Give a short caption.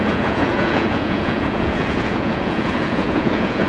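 Freight cars of a BNSF manifest train rolling past on the track.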